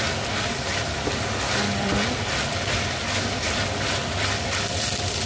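Ground pork sizzling in a nonstick frying pan with soy sauce just added, stirred with a wooden spatula: a steady sizzle full of fine crackles.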